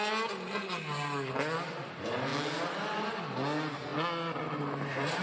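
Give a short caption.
Competition hatchback's engine revving hard.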